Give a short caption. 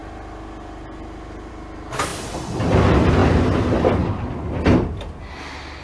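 Enshu Railway 1000-series train's air-operated doors.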